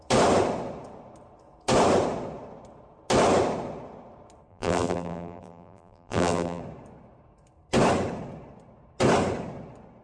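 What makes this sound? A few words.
pistol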